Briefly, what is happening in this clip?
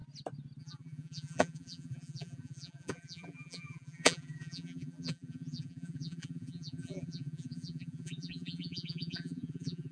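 Bolo knife chopping dry wood from a long-fallen mango tree.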